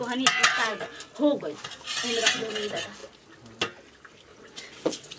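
Steel cookware clattering: a steel plate lid taken off a steel cooking pot and a ladle clinking against the pot while stirring, with two sharp metallic clinks near the end. A woman's voice is heard over the first half.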